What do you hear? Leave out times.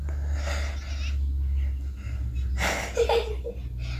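A child's stifled giggling: short breathy bursts of laughter a few times.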